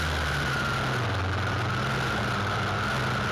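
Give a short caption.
Gas-powered string trimmer (weed eater) running at full throttle while cutting weeds: a loud, steady engine whine that wavers slightly in pitch.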